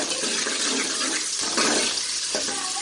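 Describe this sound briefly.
Chopped onions and fenugreek sizzling in hot oil in a metal pot, with a steady hiss, while a metal ladle stirs them, scraping and knocking against the pot at irregular moments.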